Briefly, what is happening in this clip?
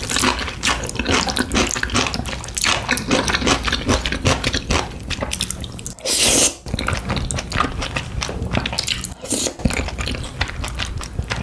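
Close-miked eating: slurping ramen noodles and chewy rice cakes coated in a creamy spicy rose sauce, with steady chewing and mouth smacks and several louder slurps.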